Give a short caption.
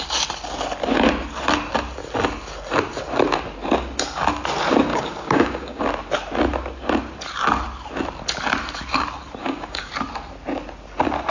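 Close-up crunching and chewing of crushed ice, a quick, irregular run of sharp crunches as mouthfuls of ice are bitten and ground between the teeth.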